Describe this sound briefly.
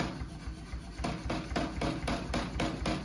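A power hammer striking a handled top tool on a glowing stainless steel bar held in tongs, drawing the bar down.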